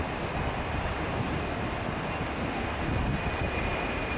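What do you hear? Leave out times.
Four jet engines of a Boeing 747 freighter at climb-out power just after takeoff: a loud, steady noise with a deep rumble.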